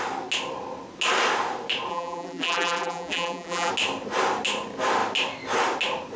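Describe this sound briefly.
A person breathing forcefully in and out through an open mouth in counted breaths, kept in time by finger snaps.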